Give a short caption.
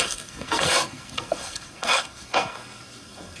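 Wooden spoon scraping and pushing cherry tomatoes in olive oil and garlic around a square pan, in several short strokes.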